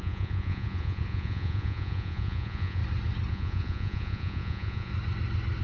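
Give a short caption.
Distant diesel locomotive engines throbbing in a steady, pulsing low rumble as a train approaches, growing slightly louder.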